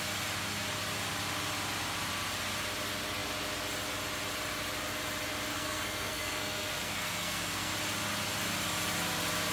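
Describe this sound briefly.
Vacuum truck running steadily, its engine and vacuum pump pulling through the suction hose laid into a grease trap, with a constant engine tone over a steady rush.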